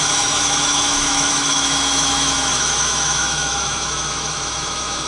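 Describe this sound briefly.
Santoker Q5 coffee roaster running mid-roast, its fan and drum motor giving a steady whir with several constant whining tones.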